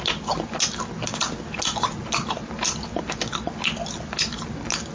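Close-miked chewing of a mouthful of boneless braised chicken: wet mouth clicks and smacks, roughly two a second, irregular.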